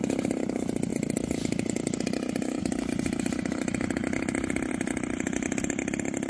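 Small combustion engine of a Factor 3D aerobatic RC model airplane idling steadily on the runway, a fast, even run of firing pulses that does not rise or fall.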